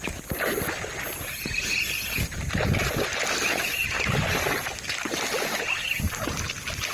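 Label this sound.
fish splashing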